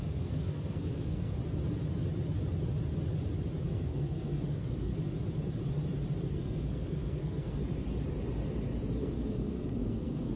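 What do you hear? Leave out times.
Car wash tunnel's air dryer blowers blasting the car, heard from inside the cabin as a loud, steady rushing roar.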